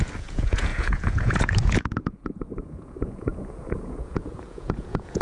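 Wind and water sloshing over a camera's microphone at the lake surface. About one and a half seconds in, the camera goes under the water and the sound turns muffled, with a string of small clicks and knocks.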